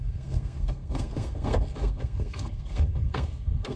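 Scattered light knocks, clicks and rubbing from hands and a tool working screws and a trim panel loose inside a boat's storage compartment, over a steady low rumble.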